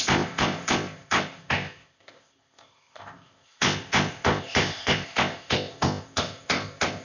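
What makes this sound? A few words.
hammer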